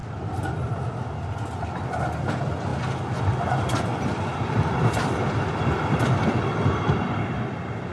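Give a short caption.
Electric tram rolling past close by, getting louder as it nears and passes, over a steady low rumble. Several sharp clacks from its wheels crossing the rail joints and track crossings.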